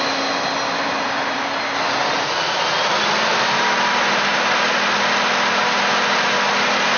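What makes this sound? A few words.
forage harvester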